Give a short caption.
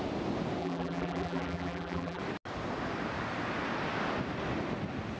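Storm surf breaking on the shore as a steady wash of sea noise, with wind buffeting the microphone.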